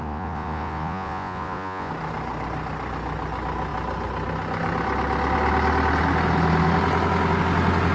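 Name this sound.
truck engine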